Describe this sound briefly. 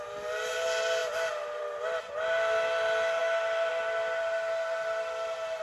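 Steam locomotive whistle blown in long drawn-out blasts, several tones sounding together as a chord. The pitch dips and wavers a few times.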